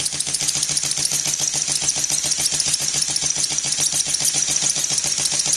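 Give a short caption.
Stuart S50 single-cylinder model horizontal mill engine running steadily on compressed air at about 5 psi, with rapid, even exhaust beats over a steady hiss.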